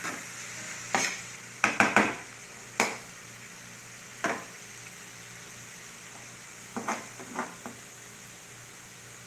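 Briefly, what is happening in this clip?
A metal slotted spoon knocks sharply against a frying pan a dozen or so times as diced potatoes are tipped into ground meat and carrots.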